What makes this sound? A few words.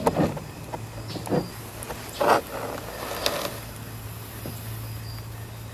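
costume handling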